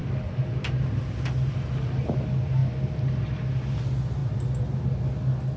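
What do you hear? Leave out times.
A boat's engine running with a steady low drone, heard on board while under way, with wind and water noise over it.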